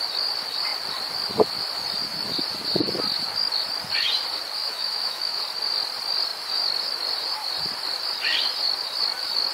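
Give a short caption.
A steady, high insect chorus of crickets trilling without a break.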